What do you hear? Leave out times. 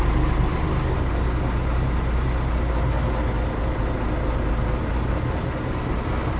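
Alvis Stalwart Mk1 amphibious truck's engine running steadily under load as the six-wheeler reverses down into the water, heard from inside its cab.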